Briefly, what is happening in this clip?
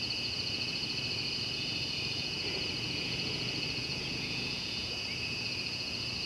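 A night chorus of insects: a steady high-pitched trilling.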